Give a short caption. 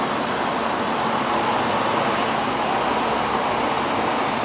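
Steady background hiss of room noise, even and unchanging, with no distinct events.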